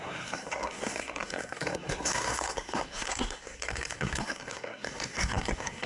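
Stiff clear plastic blister pack and its cardboard backing card being pried and pulled apart by hand: a run of irregular crinkling, crackling and sharp plastic clicks.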